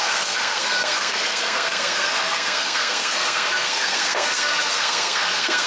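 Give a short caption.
Cleaver chopping cooked chicken on a plastic cutting board: a few sharp knocks.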